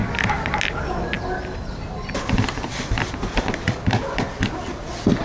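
Scattered, irregular clicks and knocks of hand tools and small metal and plastic parts being handled while fasteners are screwed back in.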